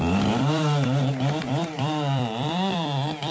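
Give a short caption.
Husqvarna 592XP two-stroke chainsaw running in the back cut.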